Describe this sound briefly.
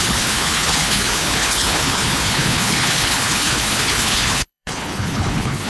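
Torrential rain and strong storm wind making a loud, steady wash of noise.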